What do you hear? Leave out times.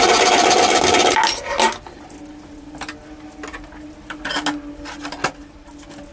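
Hand hacksaw cutting through an aluminum angle clamped in a bench vise, in runs of steady back-and-forth strokes.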